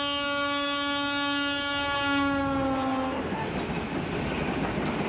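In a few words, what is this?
train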